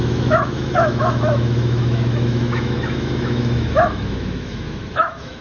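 A steady motor hum, with a quick run of four short, high animal calls about half a second in and single calls near the end.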